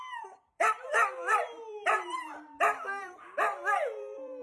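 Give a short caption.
A dog howling and yipping.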